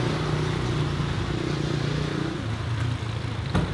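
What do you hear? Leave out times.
A motor vehicle engine running nearby.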